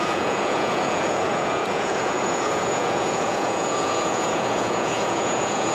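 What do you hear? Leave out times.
Steady loud turbine roar and whine of aircraft on an airport apron.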